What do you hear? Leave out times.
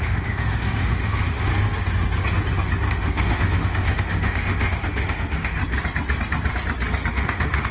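C2 Corvette Sting Ray's V8 idling steadily, with a fast, even exhaust pulse.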